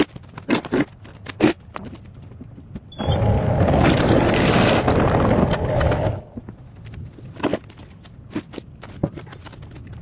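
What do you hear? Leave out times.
Scattered sharp metal clanks and knocks of parts being handled at a skid steer's undercarriage.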